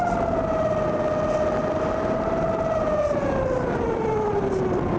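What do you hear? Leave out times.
Steady rushing wind and motor noise heard from the onboard camera of an electric RC plane with a brushless motor.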